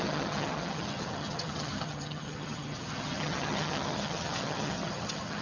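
Small sea waves washing onto a pebble beach, the surge swelling and easing over a few seconds, with wind buffeting the microphone and a few faint clicks.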